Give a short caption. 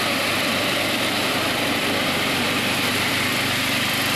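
The engine of a 1991 Murry 12 hp riding lawn mower, with a rebuilt engine and carburetor, running steadily.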